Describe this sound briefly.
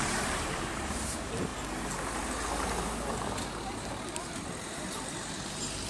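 Street traffic sound, a steady low rumble of passing vehicles, with indistinct voices and a few brief clicks.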